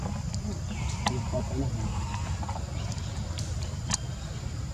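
Forest ambience: a steady low rumble under a thin, steady high drone, with two short chirps that fall in pitch and a few sharp clicks.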